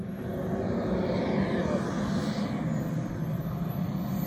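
JetCat P250-Pro-S turbine of a large model jet running, a steady rush with a thin high whine that drifts in pitch. The rushing noise swells and fades about two seconds in.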